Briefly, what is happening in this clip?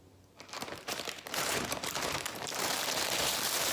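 Plastic packaging crinkling and rustling as a wrapped hair bundle is handled in its bag.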